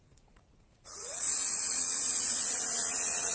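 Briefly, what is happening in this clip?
Hilti cordless drill-driver driving a screw into OSB board.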